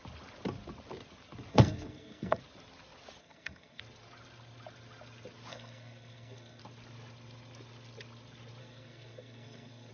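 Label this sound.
trolling motor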